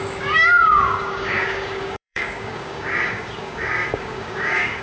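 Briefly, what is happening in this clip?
An animal calling.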